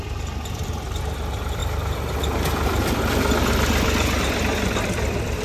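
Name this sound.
tractor engine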